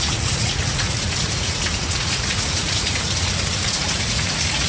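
Steady rain falling, with many individual drops ticking sharply close by over a continuous low wash.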